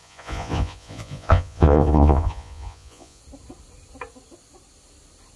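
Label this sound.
wooden plank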